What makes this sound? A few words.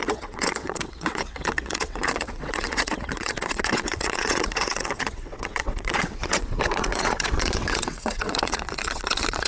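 plastic bottle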